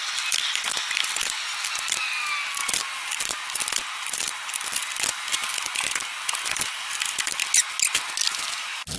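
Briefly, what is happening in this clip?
Hand punch working through an aluminum piano hinge and panel to make rivet holes.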